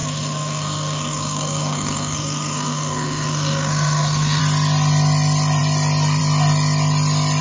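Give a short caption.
Hot air gun blowing steadily with a high whine and hiss, heating a small IC on a motherboard for rework.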